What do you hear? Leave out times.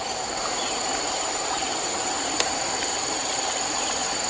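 A steady high-pitched insect chorus of two unbroken tones, over the soft hiss of light rain falling on the river, with a few faint ticks.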